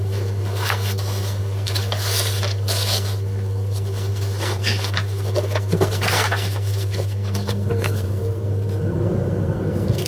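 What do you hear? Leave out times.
Paper rustling and sliding on a table, with scattered light clicks and taps from small wooden and metal jig parts being handled, over a steady low hum.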